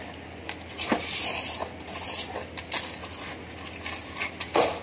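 Hands rubbing and brushing coarse salt off a whole raw fish: faint rustling with small scattered clicks, and one sharp knock near the end.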